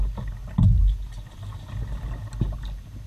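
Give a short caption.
Kayak being paddled through calm water, heard from its bow: paddle strokes splashing and dripping over a low rumble from the hull. A few dull thumps sound.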